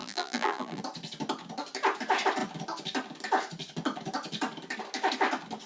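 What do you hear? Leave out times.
Solo human beatboxing: a fast, dense run of mouth-made percussion (kicks, snares and clicks) with pitched vocal tones woven through.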